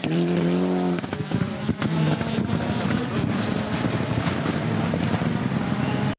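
Rally car engine accelerating hard past the spectators, its revs rising and dropping at each gear change. It runs into a loud, dense mix of engine and tyre noise with many sharp pops and crackles. Near the end it cuts abruptly to another rally car's engine, quieter and farther off, revving up.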